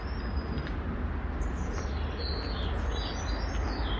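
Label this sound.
bird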